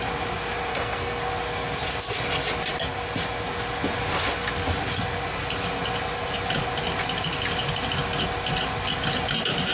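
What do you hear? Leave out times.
Hands handling adhesive label strips at a breaker switch panel: backing peeled and labels pressed and rubbed into place, with scattered clicks, taps and short scrapes over a steady hum.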